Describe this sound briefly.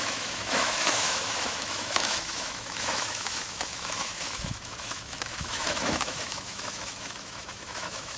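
Dry high-strength concrete mix pouring out of a paper bag into a wheelbarrow.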